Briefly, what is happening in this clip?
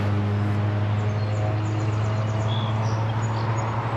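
A low, steady mechanical drone.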